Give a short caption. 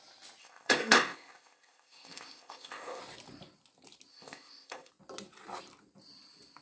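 A metal spoon clinking and scraping against a metal saucepan as carrots are added to the curry and stirred. The knocks come irregularly.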